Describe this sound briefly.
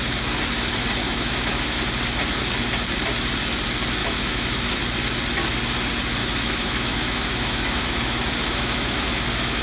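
Sesame-coated dough cakes deep-frying in hot oil in a skillet: a steady sizzle with a few small pops.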